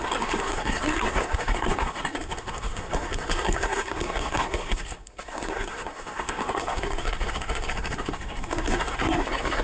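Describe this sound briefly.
Proraso shaving brush whipping Cella soap into a thick, meringue-like lather in a bowl.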